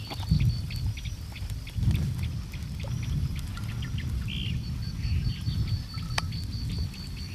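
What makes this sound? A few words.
outdoor ambience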